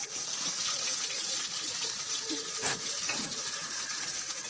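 Cut okra sizzling in hot oil in a kadhai, a steady hiss, with one sharp knock of the spatula against the pan about three seconds in.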